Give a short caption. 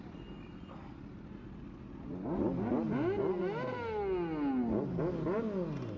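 Kawasaki Z900 inline-four with an aftermarket exhaust, revved at standstill.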